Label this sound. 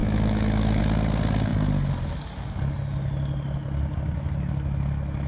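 fire engine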